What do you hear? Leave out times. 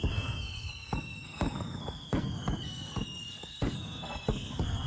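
Fireworks going off in a continuous barrage: many sharp bangs and crackles.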